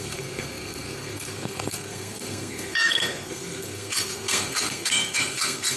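A metal pestle pounding roasted dry red chillies and fenugreek seeds in a small metal mortar (imam dasta), about three strokes a second, starting about four seconds in. A single metallic clank about three seconds in, just before the pounding begins.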